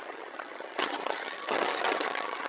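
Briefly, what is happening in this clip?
Aerial fireworks shells bursting.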